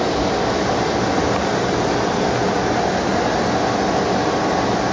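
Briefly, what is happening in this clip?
Steady rushing noise with a faint hum, unchanging, with no distinct events.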